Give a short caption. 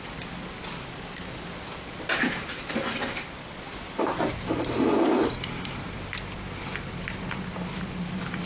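Small metal clicks and scrapes as a spring-steel air-filter clip is pressed onto a Villiers S10 carburettor and its small screw is turned in with a screwdriver.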